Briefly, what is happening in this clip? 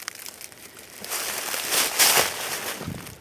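Footsteps crunching and rustling through dry fallen leaves, in irregular bursts.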